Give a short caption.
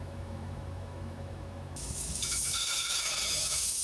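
A knife chopping a Japanese leek on a cutting board.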